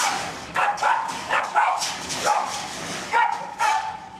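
Lhasa Apso dog barking repeatedly, about two barks a second, reacting to someone at the front door.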